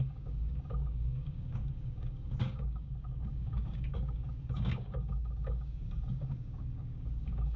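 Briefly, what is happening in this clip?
Bobcat E35i compact excavator running steadily under digging load, its engine and hydraulics working the boom and bucket. Scattered clanks and knocks run through it as the bucket works the ground.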